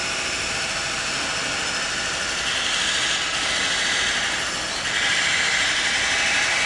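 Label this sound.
traffic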